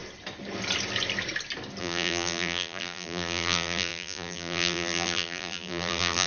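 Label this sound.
washing machine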